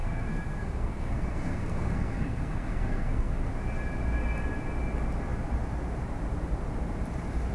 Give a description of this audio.
inside Fortalesas church-out strong wind